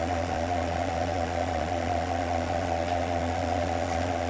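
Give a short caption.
Chevrolet Corvette Stingray's 6.2-litre LT1 V8 idling with a steady hum.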